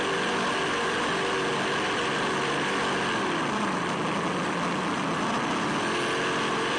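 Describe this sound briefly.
Sense Hobby ESS-One engine sound simulator in an RC scale 4x4 playing a V8 engine sound. Its pitch climbs, holds and falls back several times with the throttle, over a steady hiss from the car running on the road.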